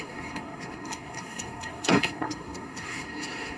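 Kitchen timer ticking faintly just after being set. There is one sharp knock about halfway through as the timer is set down.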